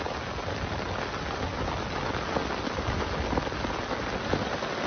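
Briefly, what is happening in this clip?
Steady heavy rain.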